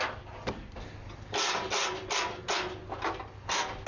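Metal tie-down gear on a car-hauler trailer's steel deck being worked with a bar: a run of sharp metallic clanks, a few faint ones and then a steady string of about two or three a second.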